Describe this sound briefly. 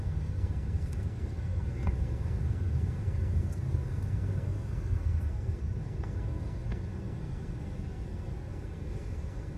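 Tennis balls struck with rackets.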